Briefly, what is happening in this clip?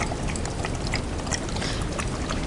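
A pit bull drinking from a bucket of water: irregular wet splashes and lapping clicks over a steady hiss.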